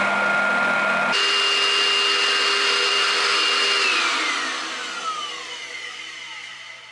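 Small canister vacuum cleaner running with a steady motor whine, then switched off about three and a half seconds in, its whine falling in pitch as the motor spins down.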